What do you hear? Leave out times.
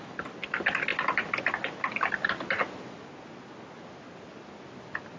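Typing on a computer keyboard.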